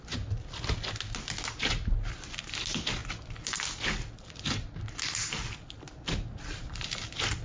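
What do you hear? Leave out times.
Hands kneading, folding and poking thick blue glitter slime, making an irregular stream of small crackles, pops and squishes.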